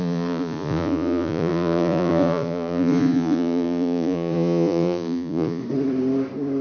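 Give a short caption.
Racing car engine running hard.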